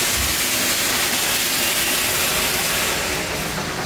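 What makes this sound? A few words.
running water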